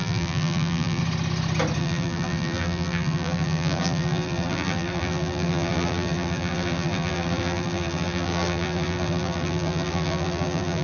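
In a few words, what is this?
lawn tractor engine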